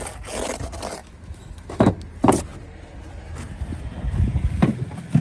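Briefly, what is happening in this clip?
Steel brick trowel scraping and spreading sand-and-cement mortar along the top of a brick wall, with repeated sharp taps and knocks of the trowel against brick as bricks are laid.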